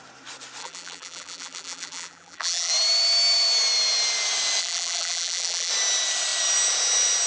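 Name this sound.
CNC router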